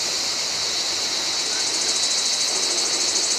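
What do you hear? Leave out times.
Steady, high-pitched insect chorus.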